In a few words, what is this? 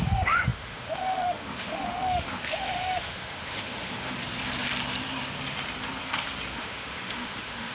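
rural ambience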